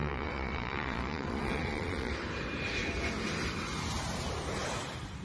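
Jet engines of a Wizz Air Airbus A320-family airliner on a very low landing approach, a loud rushing roar that swells as it passes close overhead and fades near the end.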